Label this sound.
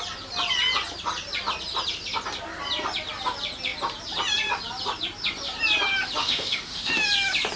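bird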